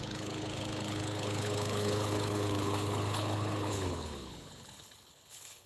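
Toro Recycler 22-inch push mower engine running steadily, growing louder as the mower comes closer, then winding down in pitch and stopping about four seconds in.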